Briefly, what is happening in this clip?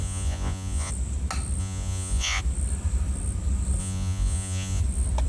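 A spoon clinks and scrapes against the Swedish army mess kit's aluminium pot as cooked buckwheat is served, with a few sharp clicks.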